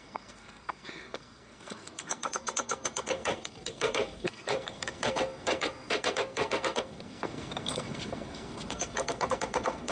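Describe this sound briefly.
Claw hammer tapping a steel bearing down onto a wooden axle stub.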